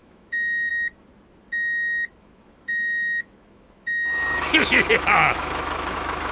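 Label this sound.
reversing alarm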